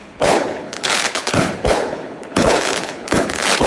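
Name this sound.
fireworks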